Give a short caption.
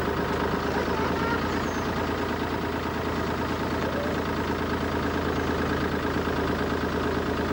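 Small river cruising boat's engine running steadily, a drone of several steady tones.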